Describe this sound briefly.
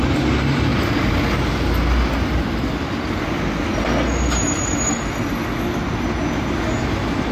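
MAN Lion's City city bus engine pulling away.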